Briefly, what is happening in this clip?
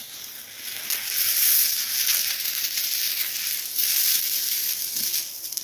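Ignition charge of magnesium granules and rocket candy (potassium nitrate and sugar) catching on an aluminothermic reaction vessel.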